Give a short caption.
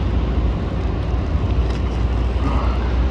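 Steady city background: a low rumble of road traffic under an even wash of noise that fits the river's flowing water.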